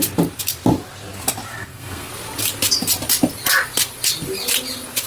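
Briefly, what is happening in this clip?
Knife cutting peeled tapioca (cassava) into small chunks by hand, with irregular sharp clicks and taps as the pieces drop into a steel bowl.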